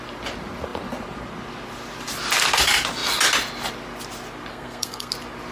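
Handling noise: a short rustle, about two and a half seconds in and lasting about a second, as the phone is moved, over a faint steady hum.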